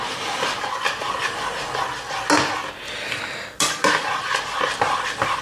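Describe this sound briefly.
A spoon stirring quinoa cooked with milk, honey, cinnamon and applesauce in a pot, scraping steadily, with a few sharp clinks against the pot.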